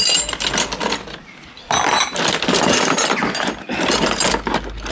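Ratchet tool clicking in quick runs as a small hex bolt on the thumb-throttle clamp of a Rebo quad's handlebar is tightened, pausing briefly about one and a half seconds in, then louder.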